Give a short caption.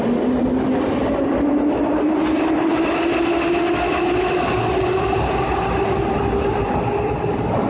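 81-717M/714M metro train accelerating out of the station: its traction motors give a whine that climbs steadily in pitch over the rumble of the wheels on the track.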